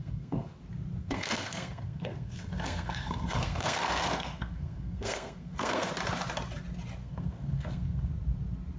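Paper and foil fast-food bags crinkling as they are handled, in several short bursts.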